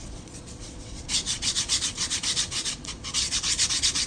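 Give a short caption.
Foam-filled sanding stick rubbed quickly back and forth along the cut edge of a leather belt loop, smoothing the edge.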